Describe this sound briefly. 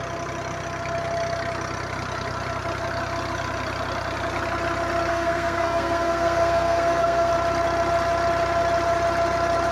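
Old Massey Ferguson tractor's diesel engine running steadily under load, driving a tube-well water pump through its PTO shaft and universal joint.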